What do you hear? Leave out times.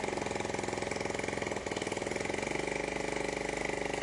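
Small engine of a homemade 4x4 mini jeep running steadily at idle.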